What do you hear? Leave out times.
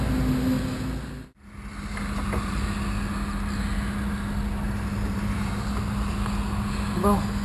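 Jodel D195 light aircraft's engine idling while it sits on the ground, a steady low drone.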